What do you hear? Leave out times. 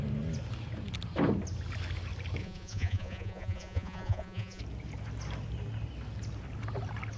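Canoe being paddled: paddle strokes and small splashes and clicks in the water over a steady low hum.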